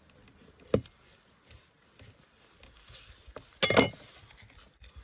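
Steel cleaver on a wooden cutting board: a sharp tap about a second in, a few light knocks, then a louder clatter with a short metallic ring near the end as the cleaver is laid down on the board.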